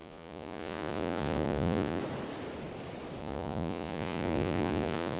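Ocean surf: waves washing in, fading in from silence and swelling twice, about three seconds apart.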